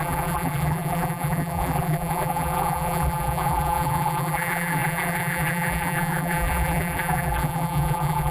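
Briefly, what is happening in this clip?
Steady rushing wind noise on a bike-mounted camera's microphone during a fast road-bike descent, with a low, unbroken rumble from the road.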